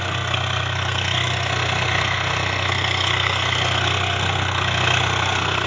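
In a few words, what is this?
tractor engine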